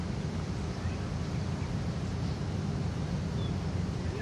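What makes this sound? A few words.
bird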